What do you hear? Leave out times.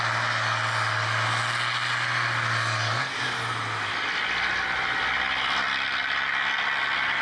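Diesel farm tractors pulling a weight-transfer sled, the engines running hard under load.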